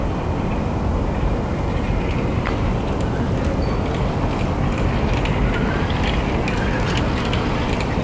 Berlin: Vermessungspunkt Maybachufer / Bürknerstraße - Klangvermessung Kreuzkölln ::: 06.09.2010 ::: 00:43
Berlin, Germany, 6 September 2010